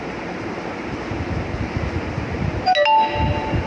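A short metallic chime-like ring about three seconds in: two quick strikes sounding several clear tones at once, dying away within half a second, over faint room noise.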